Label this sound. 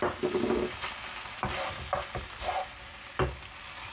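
frying food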